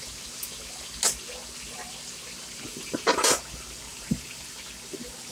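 Metal ladle clinking against a metal wok of vegetables: one sharp clink about a second in, then a quick cluster of clinks a little past the middle and a softer knock after, over a faint steady hiss.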